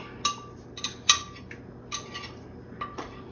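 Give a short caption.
A spoon clinking and scraping against the inside of a glass bowl, scooping out thick red pepper puree. It gives a series of short, irregular clinks, about a dozen.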